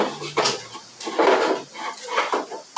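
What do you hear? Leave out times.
Plastic bottles and jars of hair products being set down and shuffled on a small wall cabinet's shelves, giving a string of irregular knocks and clatters.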